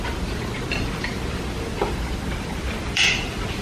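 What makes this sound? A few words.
fork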